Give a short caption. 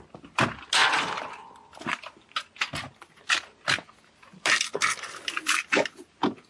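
Irregular sharp clicks and knocks as a car door is opened and the plastic trim panel in the driver's footwell is handled to reach the fuse box.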